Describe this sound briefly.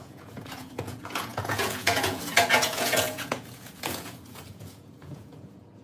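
Foam packing sheets and bubble wrap rustling and crinkling as they are pulled out of a metal grill body, mixed with light clinks and knocks of metal parts.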